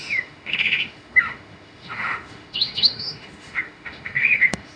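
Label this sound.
songbird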